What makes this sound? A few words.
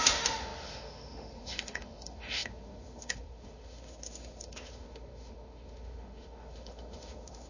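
electric motor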